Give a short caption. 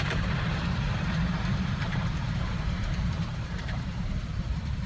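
Steady low rumble of a miniature railway train running along the track.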